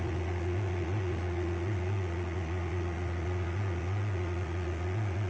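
IFB 30BRC2 convection microwave oven running in grill mode: a steady hum over an even hiss, with a fainter higher steady tone.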